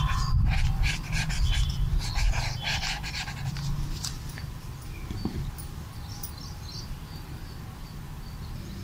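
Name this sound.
paper rubbing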